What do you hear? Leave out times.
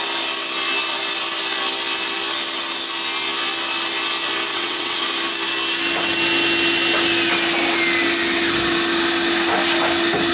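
Table saw motor running steadily while ripping 3/4-inch plywood.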